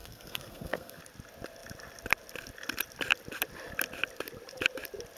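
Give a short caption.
Underwater water noise, with air bubbles bubbling and gurgling in swells and scattered sharp clicks and knocks.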